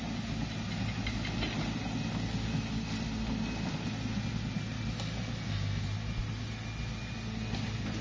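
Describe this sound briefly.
Diesel engines of a crawler excavator and a stuck, loaded hardtop 4x4 running together as a steady low drone, with scattered light metallic clicks.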